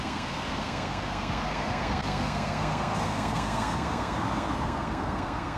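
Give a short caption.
Road traffic.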